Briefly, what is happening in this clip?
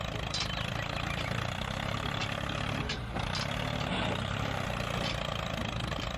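A tractor engine running steadily.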